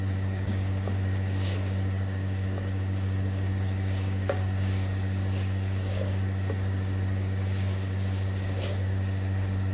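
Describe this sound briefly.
Wooden spoon stirring and scraping chickpeas frying with tomato paste in a pot, with a light sizzle and a few sharp knocks of the spoon against the pot. A steady low hum runs underneath and is the loudest sound.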